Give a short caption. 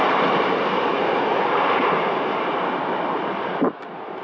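Boeing 787-9 jet engines of an airliner passing close overhead on landing approach.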